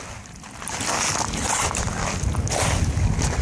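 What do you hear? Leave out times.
An American Pit Bull Terrier paddling and splashing through shallow water, in uneven surges of sloshing with two brief lulls.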